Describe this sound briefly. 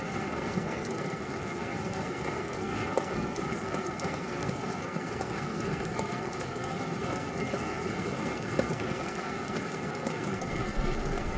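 Canister gas stove burning under a steaming pot that is simmering.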